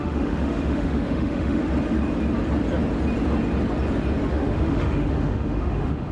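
A ferry's engine rumbling steadily underfoot, heard on its lower deck, with a low, even throb.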